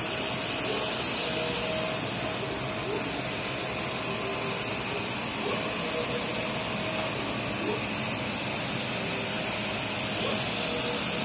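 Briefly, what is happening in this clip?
Maxcan UV flatbed printer running while printing: a steady fan-and-suction noise with a constant high whine, and a mid-pitched motor tone that comes and goes as the print carriage moves.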